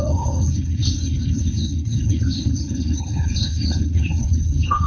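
Steady high-pitched insect drone with scattered short bird chirps over a low steady rumble. Near the end a distant locomotive horn begins to sound, a held chord of several tones.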